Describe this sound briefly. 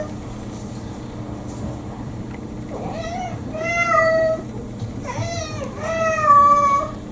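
Domestic cats meowing for food, about eight meows in clusters, some short and rising, others long and drawn out, over a steady low electrical hum.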